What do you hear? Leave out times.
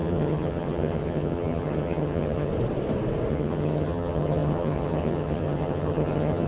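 Hurricane-force wind with heavy driving rain.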